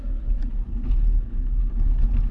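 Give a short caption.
Mountain bike rolling along a dirt singletrack trail: a steady low rumble of tyres and wind on the camera microphone, with scattered knocks and rattles from the bike over bumps.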